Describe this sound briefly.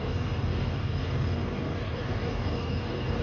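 Union Pacific freight train approaching, its diesel locomotive's low engine drone growing steadily louder.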